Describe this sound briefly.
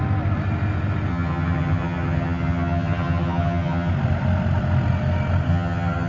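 A tractor's diesel engine running steadily and loudly, with an even low firing beat.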